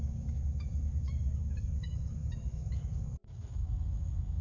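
Outdoor field ambience of a steady, high-pitched insect chorus over a low rumble, with short chirps repeating about twice a second. About three and a half seconds in, the sound cuts out for an instant and the insect buzz returns louder without the chirps.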